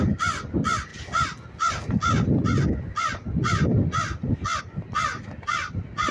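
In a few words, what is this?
crow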